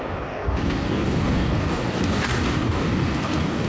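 Steady rushing of whitewater rapids on a river. It steps up suddenly to a louder, fuller rush a little under a second in.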